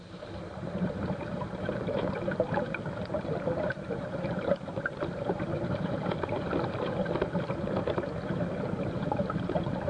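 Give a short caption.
Underwater sound picked up by a diver's camera: a steady crackle and gurgle of scuba exhaust bubbles.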